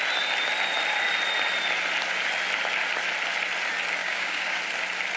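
Large audience applauding steadily, a dense even clatter of many hands clapping that eases slightly near the end.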